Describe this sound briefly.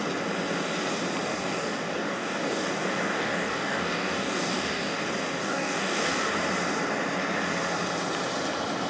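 JCB Fastrac tractor's diesel engine running steadily under load, pulling a Kuhn VB 2160 round baler that is picking up and baling hay, the two machines' noise blending into one even drone.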